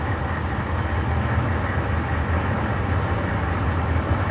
equipment used: Sony Minidisc, Sony stereo mic
Apologies for the wind noise... Still it is an insteresting soundmark.